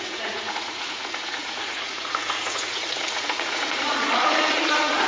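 Pieces of semolina dough deep-frying in hot oil in a wok, a steady sizzle with fine crackling as the oil bubbles around a freshly added piece. The sizzle grows a little louder from about three and a half seconds in.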